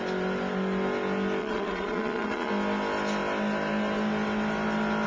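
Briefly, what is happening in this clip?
A Lotus Elise's four-cylinder engine, heard from inside the cockpit, revving hard under racing acceleration. Its pitch climbs and falls back again and again as the car works through the gears.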